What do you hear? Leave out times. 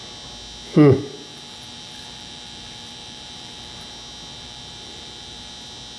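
Small metal sander parts clinking and knocking as they are handled.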